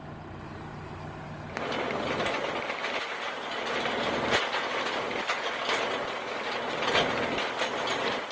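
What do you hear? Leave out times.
Ursus C-392 tractor's diesel engine running steadily as it pulls a disc harrow through stubble.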